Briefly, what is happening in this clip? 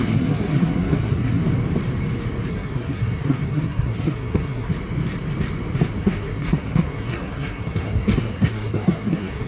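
A long freight train of bogie tank wagons rolling past, a continuous low rumble of wheels on rails with a steady run of sharp wheel clicks.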